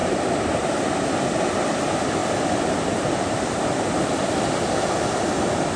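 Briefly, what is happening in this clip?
Heavy storm surf breaking and washing up a sand beach in a steady, continuous rush: a pre-storm surge.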